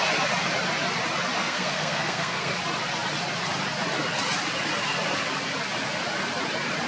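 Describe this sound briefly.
Steady, even outdoor background hiss, with no distinct calls, knocks or voices.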